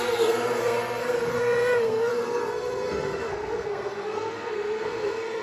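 Several 600cc mini sprint cars racing on a dirt oval, their motorcycle engines running at high revs, the pitch rising and falling as they lap.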